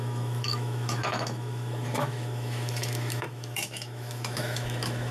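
Scattered light metal clicks and taps of a screwdriver and fittings being handled on an industrial walking-foot sewing machine's presser-foot mechanism, over a steady low hum.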